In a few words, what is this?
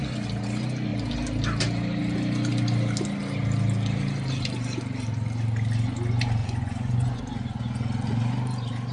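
animal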